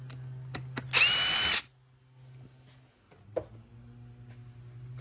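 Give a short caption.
Cordless driver with a T27 Torx bit backing out the carburetor mounting screws of a string trimmer.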